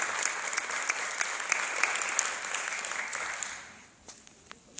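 Audience applauding, which dies away about four seconds in, leaving a few last scattered claps.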